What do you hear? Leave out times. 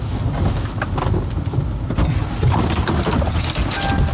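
Police patrol car on the move.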